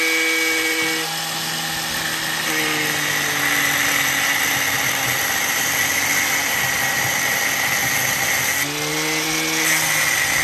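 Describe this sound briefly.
Handheld angle grinder with a cut-off wheel cutting through a steel pin held in a vise.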